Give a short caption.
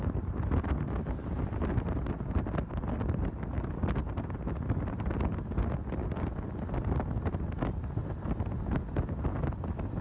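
Heavy wind buffeting the microphone of a camera moving along a road: a dense low rumble that gusts and surges.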